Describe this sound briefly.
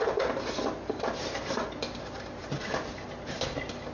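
Scattered clinks and knocks of kitchenware being handled: an enamel kettle set onto a tabletop stove's wire grill and a plastic thermos pot being moved and opened.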